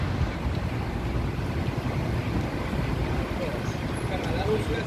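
City street ambience: a steady low rumble of road traffic, with faint voices of passers-by in the second half.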